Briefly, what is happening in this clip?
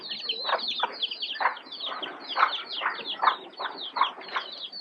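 Birds chirping.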